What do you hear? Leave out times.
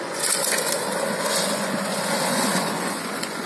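Isuzu D-Max V-Cross pickup's diesel engine running steadily as it comes down a steep sand dune.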